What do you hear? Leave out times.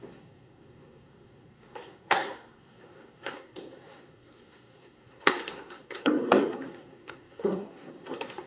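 Irregular knocks and clatters of a white plastic armor leg piece and tools being picked up, turned over and set down on a wooden worktable.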